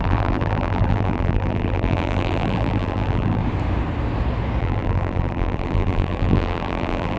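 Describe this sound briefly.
Wind buffeting the microphone over the steady hum of road traffic, with small waves lapping against the sea wall.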